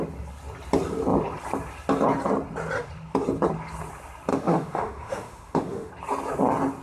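Slotted spatula scraping and knocking against a wok while stirring chicken in a thick tomato paste: about a dozen short strokes at an irregular pace.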